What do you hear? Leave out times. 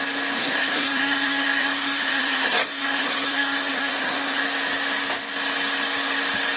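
A steady mechanical hum with a few steady tones in it, like a workshop machine running. A few light knocks and clicks are scattered through it.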